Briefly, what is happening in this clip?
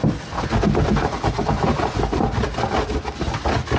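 Damp paper towel rubbing and scrubbing over a plastic game tray in quick, uneven strokes.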